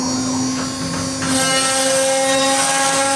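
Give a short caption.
CNC router spindle whining as its bit cuts a design into a wooden door panel, with the hiss of the cutter in the wood.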